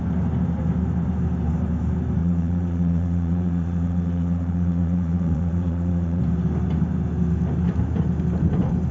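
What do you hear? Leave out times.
Tata Hitachi crawler excavator's diesel engine running steadily under digging load.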